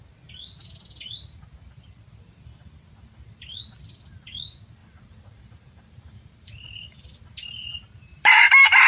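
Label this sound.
rooster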